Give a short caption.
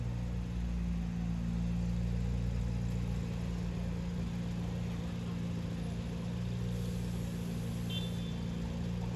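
McLaren 765LT Spider's twin-turbo V8 idling steadily.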